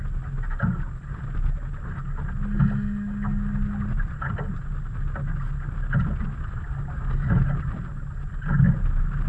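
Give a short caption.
Water lapping and slapping against a small fishing boat's hull under a steady rumble of wind and water, with frequent light knocks.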